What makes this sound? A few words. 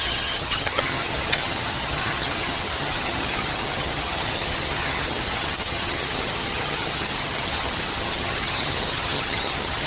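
insect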